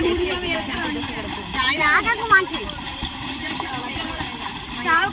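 People's voices talking and calling out, over a low rumble, with a faint high chirp repeating about once a second.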